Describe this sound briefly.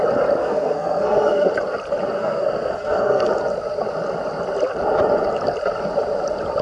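Underwater sound picked up by a submerged camera: water gurgling and rushing around the housing as it is moved through the lake.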